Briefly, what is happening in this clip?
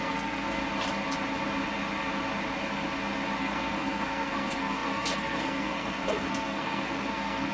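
Steady machine hum made of several constant tones, with a few light sharp clicks.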